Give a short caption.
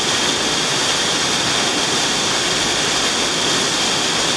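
Waterfall pouring over rock close by, a steady rushing noise of falling water.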